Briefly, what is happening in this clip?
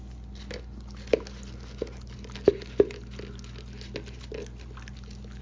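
A dog licking and gnawing at a nearly empty plastic peanut butter jar on a tile floor: soft wet licking and crinkling of the plastic.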